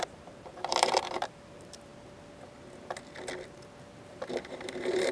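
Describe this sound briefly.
Irregular bursts of rustling and scraping from hand work on foil-faced Dynamat sound deadener being fitted and pressed down on a car floor, over a faint steady hum.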